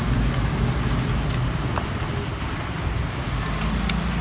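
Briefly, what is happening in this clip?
Steady low rumble of road traffic.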